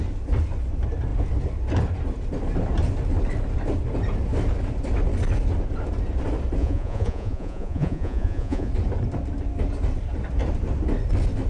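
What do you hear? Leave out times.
Onboard running sound of a JR 415 series electric multiple unit: a loud, steady rumble from the wheels and running gear, with clicks as the wheels pass over rail joints.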